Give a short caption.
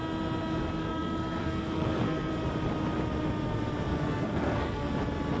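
Volantex Ranger EX 757-3 RC plane's brushless outrunner motor and propeller droning steadily in flight, recorded on board, with heavy wind rush on the microphone.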